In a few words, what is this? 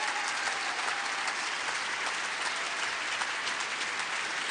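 applause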